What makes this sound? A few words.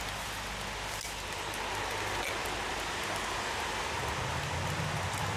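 ambient noise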